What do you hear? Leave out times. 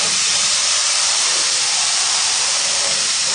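Iwata Airgunsa gravity-feed spray gun with a 1.3 mm tip spraying clear coat.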